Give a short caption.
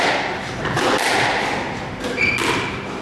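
Squash rally.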